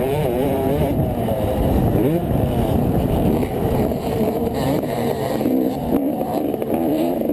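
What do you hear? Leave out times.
A Yamaha motocross bike's engine at race pace, heard up close from on the bike, revving up and dropping again and again through the gears and turns.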